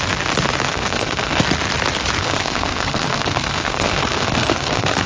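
Campfire crackling and popping, a steady hiss with many small cracks and one loud pop about four and a half seconds in.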